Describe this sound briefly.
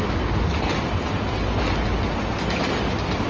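City street traffic noise: a steady low rumble of vehicles.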